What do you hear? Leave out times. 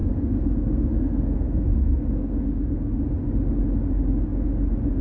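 Car driving on a road: a steady low rumble of road and engine noise.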